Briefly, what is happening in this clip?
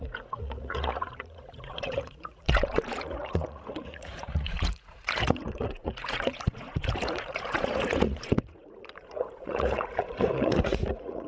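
Water sloshing and splashing over an action camera at the surface as it dips in and out, with muffled rumbling surges and frequent sharp knocks and splashes against the housing.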